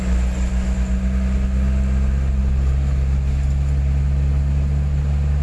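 Truck engine running under way, heard from inside the cab as a loud, steady low drone. The engine note shifts slightly about two and a half seconds in.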